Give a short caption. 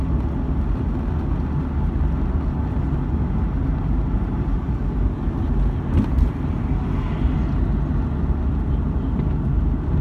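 Steady road and engine noise from a car driving at city speed, heard inside the cabin: a low rumble of tyres and engine with an even hiss.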